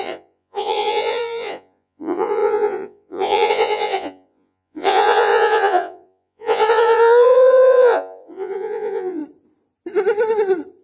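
A man singing a string of short, held wordless notes in a quavering, bleating voice with a fast wobble, like a goat. There are brief breaks between the notes, and the longest and loudest note comes about two-thirds of the way through.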